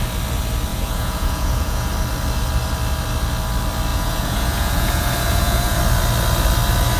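Carrier packaged heat pump running in heat mode: a steady mechanical hum from the compressor and fan, with several faint steady whining tones above it.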